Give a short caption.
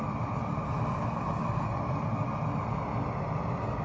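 Propane roofing torch burning steadily, its flame held close over icy pavers.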